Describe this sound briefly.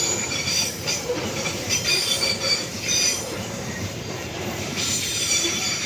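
Freight train of open-top wagons rolling past close by: a steady rumble of steel wheels on the rails with a high, wavering wheel squeal and the odd clack.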